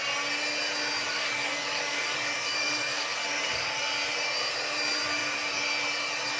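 Electric hand mixer running at a steady pitch, its beaters whipping set cream in an aluminium pot to churn it into butter.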